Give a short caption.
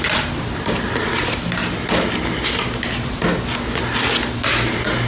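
Tarot cards being handled at a table.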